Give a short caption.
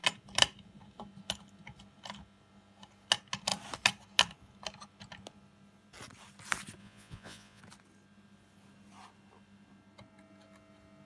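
Irregular light clicks and metallic taps of small parts and tools being handled on a valve-amp chassis while a new input jack is fitted into the front panel.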